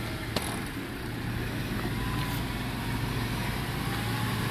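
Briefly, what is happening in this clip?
Jeep Wrangler Rubicon's engine running steadily at low revs as it crawls slowly through a deep rutted washout, with a few light clicks along the way.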